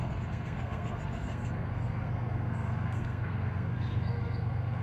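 Approaching diesel locomotive: a steady low engine drone that slowly grows louder. Birds chirp faintly over it, with a few short rising chirps near the end.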